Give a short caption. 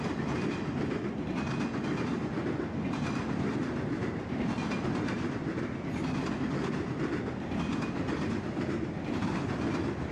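Freight train of autorack cars rolling past: a steady rumble of wheels with a rhythmic clickety-clack over the rail joints, and a faint high squeal coming and going.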